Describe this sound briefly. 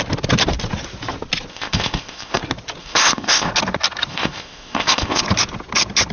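Clicks, rattles and knocks of a Toyota Tundra's factory head unit being unbolted with a 10 mm socket on an extension and pulled out of the dash, with several runs of quick clicks.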